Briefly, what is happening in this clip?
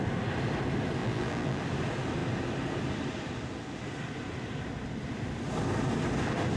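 Atlantic surf breaking on a sandy beach.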